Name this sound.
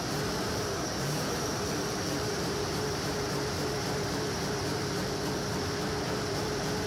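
truck engine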